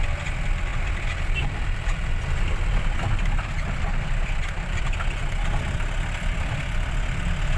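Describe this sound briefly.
Car engine running with tyres rumbling over a rough gravel road, heard from inside the cabin, with a few scattered clicks and rattles.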